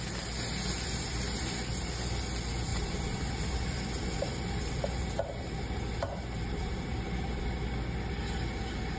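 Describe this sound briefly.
A steady loud hum and hiss, with a few light knocks from a spatula scraping sautéed spinach from a frying pan into a plastic blender beaker.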